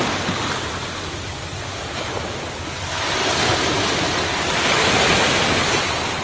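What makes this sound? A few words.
waves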